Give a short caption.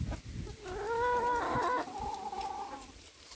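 Free-range chickens clucking.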